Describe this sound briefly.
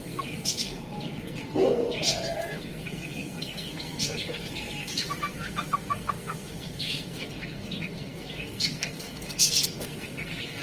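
Chickens clucking now and then, over a steady scatter of short, high chirps from small birds.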